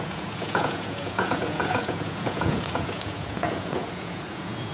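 Sliced onions frying in mustard oil in a nonstick kadhai with a steady sizzle, while a plastic slotted spatula stirs in turmeric powder with several short scrapes against the pan.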